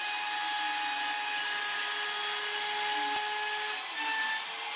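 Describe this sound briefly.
A Shapeoko CNC router's spindle running at a steady high whine while its bit surfaces an MDF spoil board, with a hissing cutting noise under the tone. A few times the pitch shifts briefly and the level dips for a moment.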